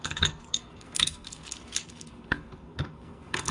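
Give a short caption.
The steel jaws and bolts of a three-jaw bearing puller clinking and jangling against each other as it is handled and fitted by hand, in irregular light clicks.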